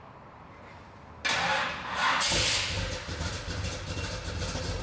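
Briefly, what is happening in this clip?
A car door shuts.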